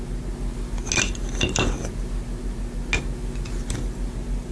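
Wooden KEVA planks being set in place and knocking against each other: a few light wooden clicks, the loudest four close together about a second in, then single taps around three and four seconds in and at the very end.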